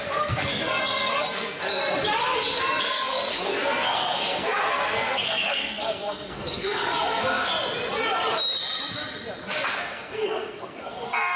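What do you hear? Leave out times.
Basketball game in a large gym: a ball bouncing on the hardwood court among shouting voices.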